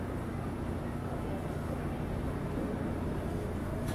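R142 subway train pulling slowly into a station, a steady low rumble of motors and wheels on the rails, with a short high hiss near the end.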